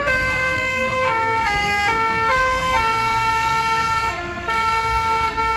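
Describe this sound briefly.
A bus's basuri telolet horn with roof-mounted trumpets, playing a tune in loud, held notes that step up and down, over the low noise of the bus running.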